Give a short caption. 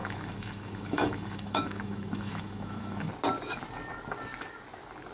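Chicken and potato curry simmering in a wok, bubbling steadily, with sharp clicks now and then over a low hum.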